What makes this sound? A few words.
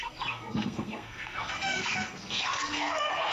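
chickens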